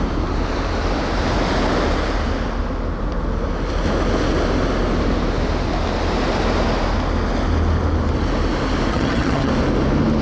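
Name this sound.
waves and wind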